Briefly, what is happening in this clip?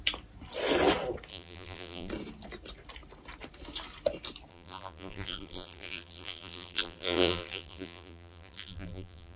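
Close-miked eating of rice and chicken curry by hand: chewing with many small wet mouth clicks and lip smacks.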